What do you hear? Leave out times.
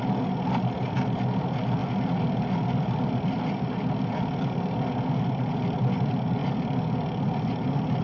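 Steady, loud rumble of wind and road noise picked up by a bicycle-mounted camera while riding.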